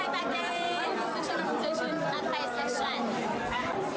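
Voices talking over each other, with background chatter throughout.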